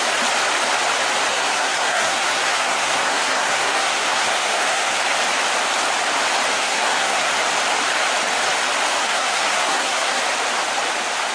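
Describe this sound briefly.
Steady rush of a shallow stream flowing over stones, an even water noise with no bird calls.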